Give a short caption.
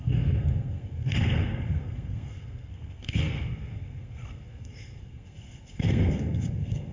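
A soccer ball being kicked back and forth in a passing drill.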